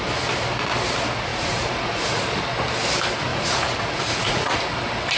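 A few faint, scattered clicks and knocks of a homemade PVC-pipe marble gun being handled and turned, the loudest about three-quarters of the way through, over a low steady hum.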